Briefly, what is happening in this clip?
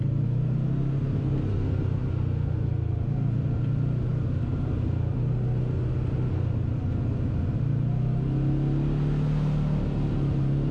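Kawasaki KRX 1000 side-by-side's parallel-twin engine driving under throttle, its pitch shifting with the throttle.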